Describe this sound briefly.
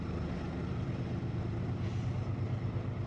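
Diesel-electric freight locomotives working hard under heavy throttle, hauling a loaded iron-ore train up a grade.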